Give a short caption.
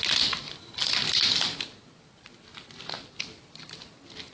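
Clear plastic candy bag crinkling as it is handled, in bursts.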